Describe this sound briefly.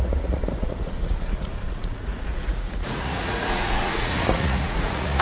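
A Ford Bronco's engine running steadily as it drives slowly through deep snow.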